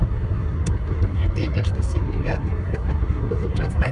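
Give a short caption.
Steady low rumble of road and engine noise inside a car's cabin at highway speed.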